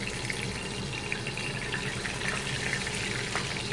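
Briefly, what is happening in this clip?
Whole fish shallow-frying in hot oil in a cast-iron skillet: a steady sizzle.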